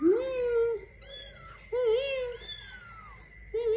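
Newborn kittens mewing: three loud, arched mews about every second and a half, with fainter, higher mews in between.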